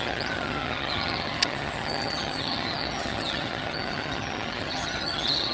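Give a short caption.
Urban park ambience: a steady hum of city traffic with small birds chirping on and off, and a distant siren wailing slowly up and down.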